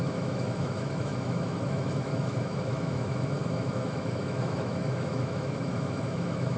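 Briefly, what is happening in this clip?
A steady low drone.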